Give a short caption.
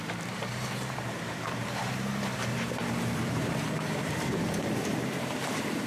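Lifted Jeep's engine running steadily at low revs as it crawls slowly over granite rock, with scattered clicks and knocks from the tyres and chassis on the rock.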